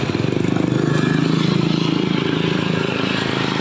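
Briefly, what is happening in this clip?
Road traffic on a highway close by: motor vehicles passing.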